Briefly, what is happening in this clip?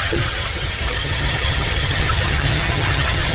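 Bambu Lab 3D printers running mid-print: a steady hiss over a low rumble.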